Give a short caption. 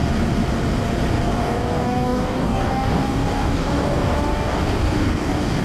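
Heavy wind rush over the microphone of a BMW S1000RR at speed. Its inline-four engine holds a steady note underneath.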